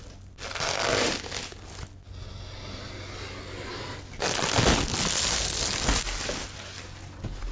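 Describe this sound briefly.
Unboxing handling noises: plastic shrink wrap being cut and crinkled, cardboard box flaps and foam packaging rustling, with several sharp knocks from the box being handled. A faint steady low hum runs underneath.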